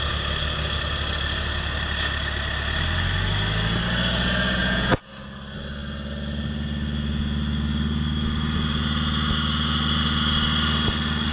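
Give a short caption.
Heavy engine of construction machinery running steadily.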